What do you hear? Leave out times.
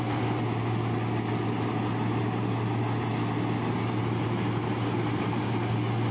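Turbocharged Mahindra Arjun Novo 605 tractor engine running steadily under load as it drives a straw reaper through the PTO. The heavy diesel drone is mixed with the reaper's threshing and the rush of chopped straw blown through its chute.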